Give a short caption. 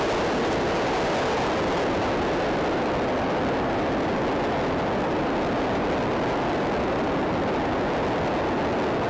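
Loud, steady rush of airflow buffeting the onboard camera's microphone as the SkyCruise 2400 RC glider flies fast and low.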